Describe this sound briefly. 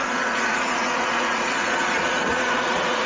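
A few clicks.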